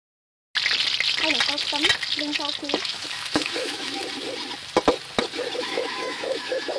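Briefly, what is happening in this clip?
Minced garlic and chopped green onion sizzling in hot oil in a wok, with a metal spatula stirring and scraping against the pan in short clicks.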